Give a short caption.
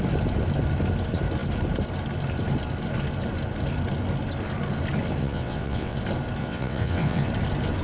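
Steady wind and road noise from a moving bicycle, picked up by a camera mounted on the bike, with a light rattle.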